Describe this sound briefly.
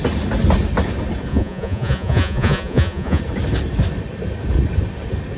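Passenger train running on the rails, heard from aboard at an open door or window.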